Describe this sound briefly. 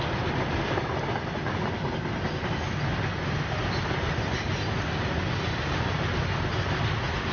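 BOXN open freight wagons rolling past close by: a steady loud rumble of steel wheels on rail, with scattered sharp clicks and clanks from the wheels and rail joints.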